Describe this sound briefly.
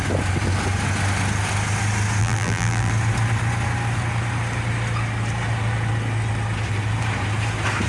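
Engine of a moving vehicle heard from inside while riding, a steady low hum with road and wind noise.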